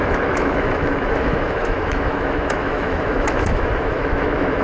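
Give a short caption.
Egret X electric scooter riding on gravel: a steady rolling rumble from the tyres, with scattered sharp clicks and knocks.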